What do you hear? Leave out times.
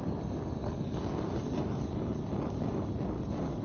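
Gas blowtorch burner running with a steady low rushing, its flame charring the surface of a wooden stick for a shou-sugi-ban finish.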